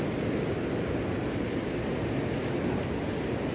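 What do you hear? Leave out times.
Steady rushing of water from a waterfall and its stream, an even roar with no breaks.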